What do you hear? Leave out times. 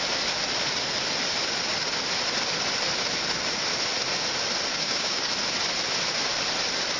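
White water of a river rapid rushing steadily.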